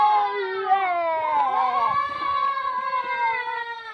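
Several long, drawn-out calls overlapping one another, each held for seconds and sliding slowly in pitch, one falling steadily through the middle.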